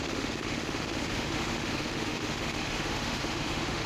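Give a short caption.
Homemade table saw at work: a large circular saw blade driven by a stationary engine, ripping a coconut palm log lengthwise.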